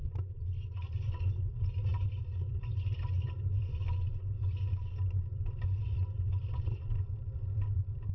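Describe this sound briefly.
Bicycle riding over city pavement, heard through a handlebar-mounted action camera: a steady low rumble of road vibration and wind, with scrapes and rattles throughout.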